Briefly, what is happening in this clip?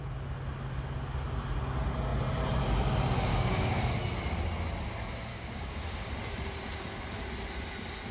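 Intermodal container freight train passing at speed behind a diesel locomotive.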